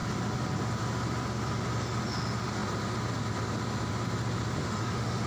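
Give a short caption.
Floating crane's engine and machinery running steadily: a constant loud low drone with a couple of thin, steady whining tones above it.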